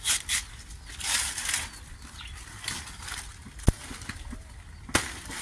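Leafy frond rustling and tearing as its leaflets are stripped by hand: several short swishes, with one sharp snap a little before four seconds in.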